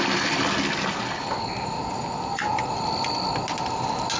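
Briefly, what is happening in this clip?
Night insects chirping steadily.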